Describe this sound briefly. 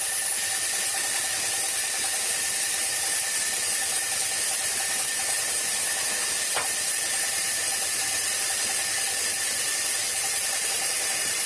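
Horizontal band sawmill running steadily while its blade saws lengthwise through a log: an even, high hiss over a faint steady whine.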